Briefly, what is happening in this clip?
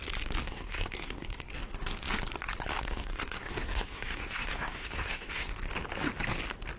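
Protective plastic film being peeled off clear acrylic guitar body pieces and crumpled up, a crackly rustle and tearing that comes in repeated bursts.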